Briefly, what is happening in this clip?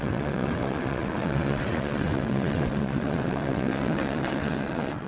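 Class 37 diesel locomotive passing slowly, its engine running with a steady sound together with the noise of its wheels on the rails.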